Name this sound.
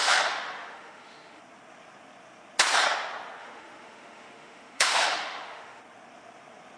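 pistol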